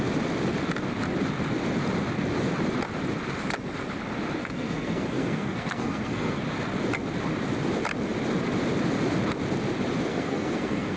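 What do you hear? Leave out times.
Steady wind rushing and buffeting on the camcorder microphone, with a few faint ticks.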